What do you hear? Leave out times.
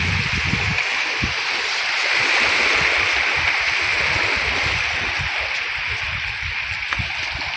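Small waves washing steadily onto a sandy shore, with wind rumbling on the microphone now and then.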